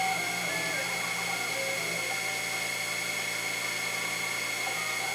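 Sherline CNC mill cutting a 1-inch Delrin round with an end mill during simultaneous fourth-axis machining: a steady machine whine with a high constant tone, and short pitched tones shifting up and down as the stepper motors change speed.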